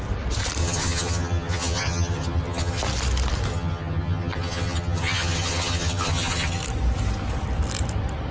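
Dry fallen leaves crunching and rustling in irregular bursts, over a low rumble.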